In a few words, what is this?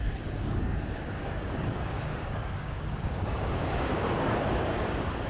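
ocean waves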